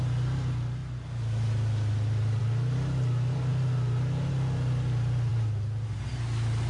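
Side-by-side UTV engine running steadily at low speed on a rough trail, with a continuous rumble of the machine over uneven ground; the engine note eases briefly twice.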